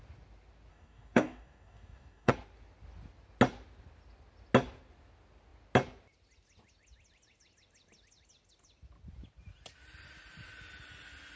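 Five sharp hammer blows on a wooden timber post, evenly spaced a little over a second apart. After a pause, a cordless drill runs steadily at the post's base bracket for the last few seconds.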